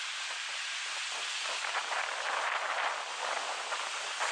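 Small waves breaking and washing up onto a sandy beach: a steady hiss of surf that swells louder about halfway through as a wave breaks and runs up the sand.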